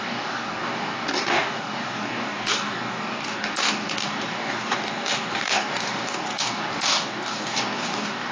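Cooked mud crab shell cracking and snapping as it is pried apart by hand: a run of irregular sharp cracks, about ten in all, loudest near the start and near the end, over steady background noise.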